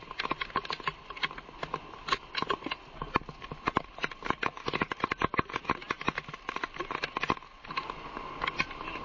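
Heavy rain falling on an umbrella and on the camera close by: dense, irregular sharp taps of large drops.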